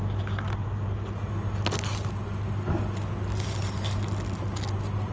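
Scattered crackles and rustles of fried chips and a battered sausage being handled and chewed, over a steady low hum.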